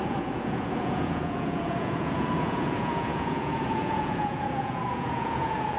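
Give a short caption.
Lisbon Metro ML99 train pulling into the station and slowing, its rumble carrying a whine that falls gradually in pitch.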